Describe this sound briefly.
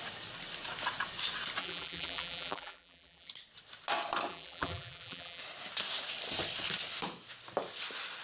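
Hands handling a paper-wrapped cylindrical firework at a workbench: paper rustling and twine being pulled and knotted around the casing, with many small clicks and taps.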